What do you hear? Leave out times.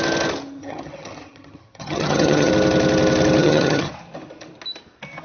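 Electric household sewing machine stitching a seam.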